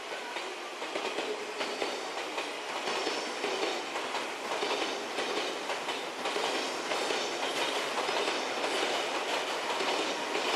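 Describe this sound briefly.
An Odakyu electric train running past, its wheels clacking rapidly over rail joints and points.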